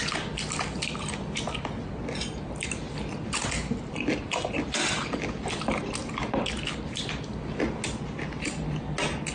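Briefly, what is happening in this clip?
Close-up biting and chewing of saucy chicken adobo drumsticks: irregular sharp wet clicks and smacks of the mouth tearing meat from the bone.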